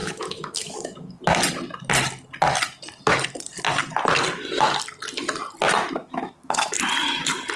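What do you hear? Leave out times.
Close-miked eating of ramen noodles: wet slurping and chewing, with many sharp clicks of a fork against the plate.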